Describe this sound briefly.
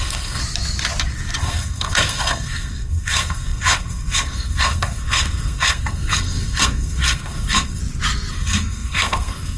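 Screwdriver turning a gib adjusting screw into a lathe cross slide.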